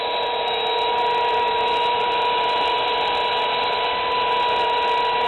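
Corded electric chainsaw running steadily with an even, high whine that holds one pitch throughout.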